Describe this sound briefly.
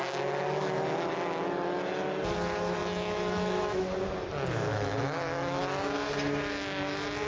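Race-prepared Scion tCs' four-cylinder engines revving hard, their pitch rising and falling again and again through acceleration and gear changes as the cars race past. The sound changes abruptly a few times.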